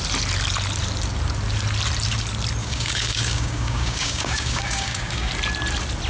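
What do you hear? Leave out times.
Water pouring in a steady trickle from a large plastic jug onto loose soil, watering in freshly spread fertilizer.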